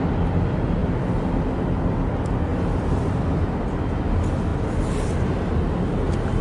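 Steady low rumble of outdoor background noise, with no distinct engine note or event standing out.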